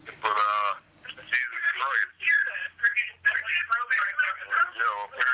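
Speech only: male voices on a voicemail message, played back through a phone's speaker.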